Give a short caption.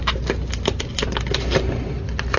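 Holographic adhesive vinyl being peeled by hand off its paper backing sheet: irregular crinkling and crackling of the plastic film and paper, with many small clicks.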